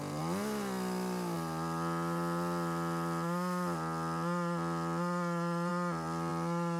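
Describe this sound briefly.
Petrol chainsaw. For the first part it runs loud and close. After an abrupt cut it is heard from further off.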